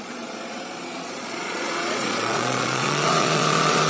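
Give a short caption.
Mahindra Thar CRDe's four-cylinder diesel engine under hard throttle as the 4x4 charges up a sandy climb.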